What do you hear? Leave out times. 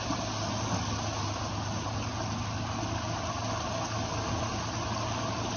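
Side-by-side UTV engine running steadily under way, its lugged tyre churning through a muddy puddle and splashing water.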